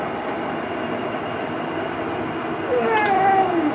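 A cat meowing once, about three seconds in: a single call of about a second, falling in pitch.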